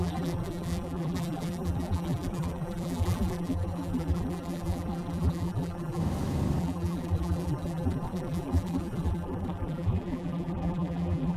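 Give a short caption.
Steady low rumble of fire engines running at the fire scene together with the large fire burning.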